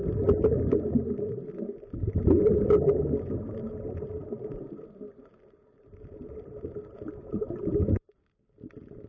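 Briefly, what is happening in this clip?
Scuba divers breathing out through their regulators underwater.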